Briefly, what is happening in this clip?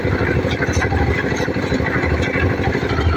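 Small stationary engine driving a drum concrete mixer, running steadily with an even hum throughout, with a few knocks and indistinct voices over it.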